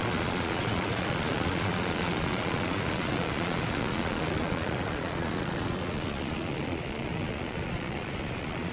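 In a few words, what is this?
waterfall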